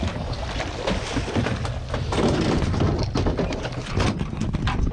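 A yellowfin tuna hauled over the gunwale of a fibreglass boat: a run of knocks and thumps against the hull and deck, thickest from about two seconds in, over a steady low rumble of wind and water.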